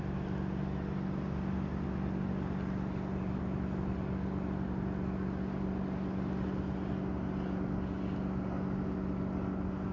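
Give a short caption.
Steady low drone of a boat engine, even and unchanging.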